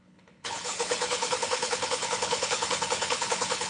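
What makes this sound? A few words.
engine cranking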